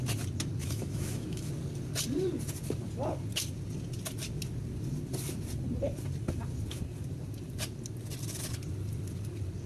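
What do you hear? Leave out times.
A knife cutting hands of pisang ambon bananas off the stalk of a harvested bunch: scattered crisp cuts, clicks and snaps.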